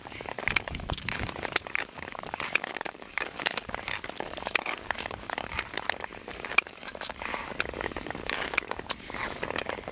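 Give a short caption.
Speed skates scraping and clattering over rough natural river ice: a dense run of irregular clicks and crackles over a steady rush of noise.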